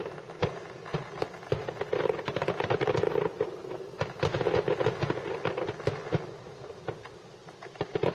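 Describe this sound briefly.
Fireworks display: many aerial shells bursting in quick succession, sharp bangs coming in dense volleys with short lulls between them.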